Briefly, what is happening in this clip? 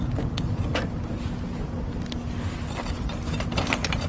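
Wood and charcoal fire crackling with scattered small pops in a thin steel mini charcoal stove.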